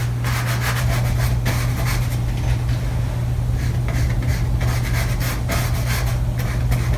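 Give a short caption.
A small paintbrush stroking across a stretched canvas: many short, soft scratchy strokes, over a steady low hum.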